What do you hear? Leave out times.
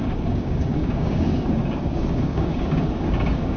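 Stockholm Metro C6 subway train running on the line, heard from inside the car.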